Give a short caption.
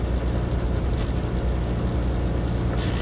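Steady engine and road noise inside a truck cab at highway speed.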